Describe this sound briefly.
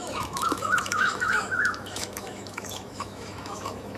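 Close-up chewing and small mouth clicks of someone eating santol fruit.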